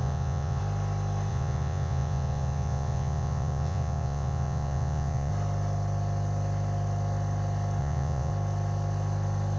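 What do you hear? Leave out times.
Bosch Tassimo pod coffee machine's pump humming steadily while it brews, coffee streaming into the mug.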